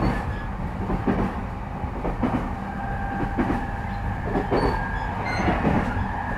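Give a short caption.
Inside an E233-5000 series electric motor car running along the line: a continuous wheel-and-rail rumble with sharp clicks over the rail joints at a steady rhythm.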